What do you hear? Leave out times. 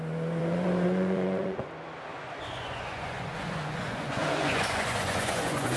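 Rally cars passing one after another at speed, engines revving hard. Their pitch climbs through quick upshifts and slides down as they brake and downshift for the bend.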